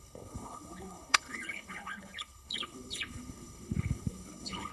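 Budgerigars chirping: short, quick, falling chirps in a loose string, with a sharp click early on and a few low bumps about four seconds in.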